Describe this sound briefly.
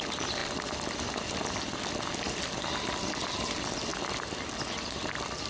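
Water from a small hose splashing and trickling onto a toy tractor and wet sand, a steady fizzing patter with many small drips.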